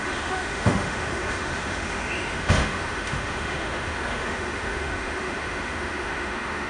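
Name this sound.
traffic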